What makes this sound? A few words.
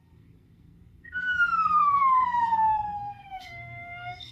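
slide whistle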